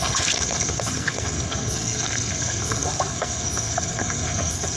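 Light clicks, knocks and rustles of a fishing net and fish being handled, busiest in the first second and a half, over a steady high trill of crickets.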